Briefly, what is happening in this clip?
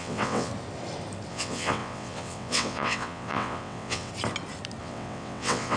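Metal kitchen tongs clicking and knocking against glass and ceramic dishes as breaded chicken escalopes are lifted and moved: a scatter of irregular sharp, light clicks and taps.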